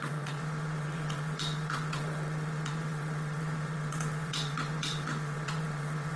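Computer mouse clicking as corner edges of a CAD model are selected, in small groups of two to five quick clicks with gaps between, over a steady low electrical hum.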